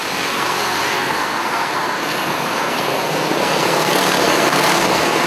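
Steady rushing outdoor noise that fades in from silence at the start and slowly grows louder.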